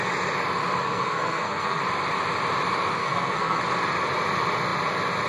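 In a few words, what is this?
tractor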